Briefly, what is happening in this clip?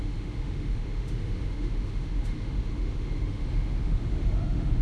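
Boeing 787 Dreamliner engines heard from inside the cabin, spooling up for the takeoff roll.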